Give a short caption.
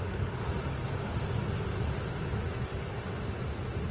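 Covered hopper cars of a freight train rolling past over a grade crossing.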